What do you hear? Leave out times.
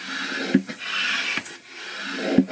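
Hand-operated air pump worked in a steady rhythm of strokes, each a rasping rush of air, inflating a balloon.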